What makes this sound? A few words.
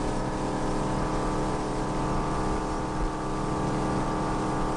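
motorboat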